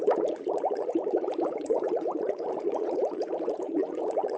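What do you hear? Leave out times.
Aquarium air bubbles bubbling steadily: an even, dense stream of small pops in the water.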